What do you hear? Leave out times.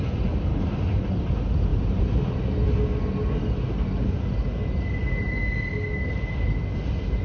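Freight train of empty cars rolling by, a steady rumble of wheels on rail with scattered clicks and rattles.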